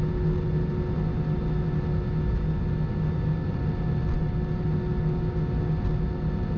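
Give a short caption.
Cabin noise inside an Airbus A319 taxiing on the ground, its jet engines running at low power: a steady drone with several held humming tones.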